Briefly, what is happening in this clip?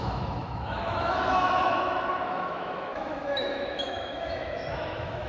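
Live sound of a futsal game in a sports hall: players shouting and calling to each other over scattered thuds of the ball being kicked and bouncing on the court.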